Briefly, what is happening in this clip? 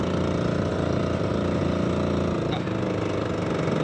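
The engine of a motorized outrigger fishing boat (bangka) running steadily at an even speed, a continuous pounding drone.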